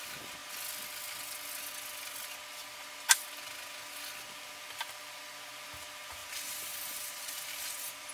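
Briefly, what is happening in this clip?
Paintbrush rubbing on canvas in a few short scratchy passes, with several sharp clicks.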